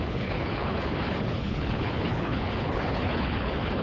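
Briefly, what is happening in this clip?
Downhill mountain bike running fast over a rough, wet dirt track: heavy wind buffeting on a helmet-mounted camera's microphone over the rumble and rattle of the tyres and bike on the ground.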